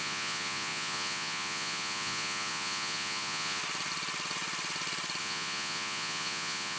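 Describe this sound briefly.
Weima WM 900 7 hp tiller engine running steadily at a constant speed.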